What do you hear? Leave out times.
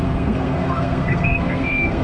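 Combine harvester's engine running steadily.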